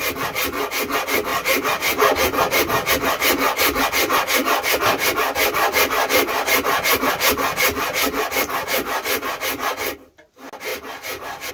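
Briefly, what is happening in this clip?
A hand rasp is worked back and forth over the wooden guitar body in an even rhythm of strokes, carving the arm and belly contours.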